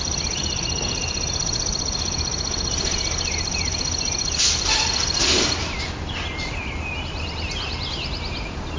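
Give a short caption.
Pond ambience: many short, high bird chirps and calls over a steady low rumble.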